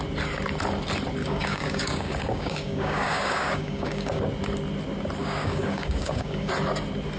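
Laminated plastic sheets in a ring binder being turned by hand: a brief rustling swish about three seconds in, with faint handling clicks around it.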